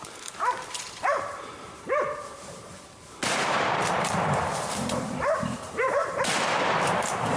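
Hog-hunting dogs barking in short bursts, then a loud gunshot about three and a half seconds in and a second shot about three seconds later, with loud noise running on after the first shot and more barks between the shots.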